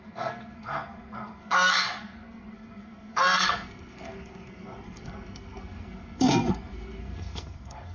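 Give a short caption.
Geese honking.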